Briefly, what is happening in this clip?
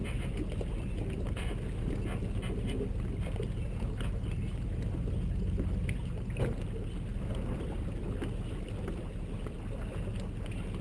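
Tow vehicle's engine running at low speed as it backs a boat trailer down a launch ramp into the water: a steady low hum.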